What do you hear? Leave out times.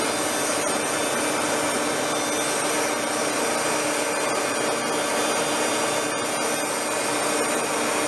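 Tool post grinder's electric motor running, its wheel grinding the hardened jaws of a Bison 12½-inch three-jaw chuck turning in the lathe, with a steady, unbroken whine and grinding hiss. The jaws are being ground true to remove the wear that had them splayed and running out.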